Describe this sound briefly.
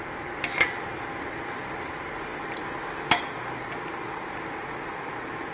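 Metal ladle clinking against a steel cooking pot of kadhi as it is stirred.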